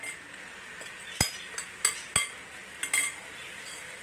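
Marinated chicken dropping into hot ghee in a wok and starting to sizzle, with a series of sharp knocks and clinks as a glass bowl and wooden spatula strike the wok; the loudest knocks come about one and a half and two and a half seconds in.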